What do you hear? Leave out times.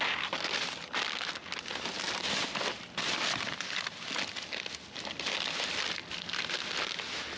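Thin plastic trash bags rustling and crinkling continuously as gloved hands rummage through them.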